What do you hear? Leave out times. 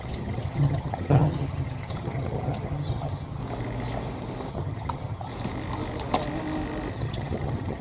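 Dog gnawing and chewing a meaty bone, faint scattered crunching clicks. A brief low thump.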